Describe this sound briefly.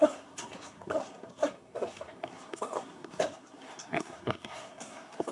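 Peanuts rattling and clinking against a steel pot as a hand stirs and grabs them, with irregular sharp knocks of metal.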